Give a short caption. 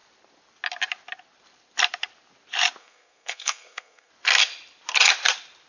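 Metallic clicks and clacks of a Uberti replica Winchester Model 1894 lever-action rifle's action being handled as it is readied to shoot: a scatter of small clicks.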